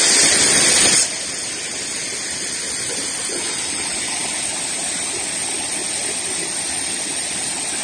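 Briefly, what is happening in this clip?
A mountain waterfall and its cascading stream rushing steadily.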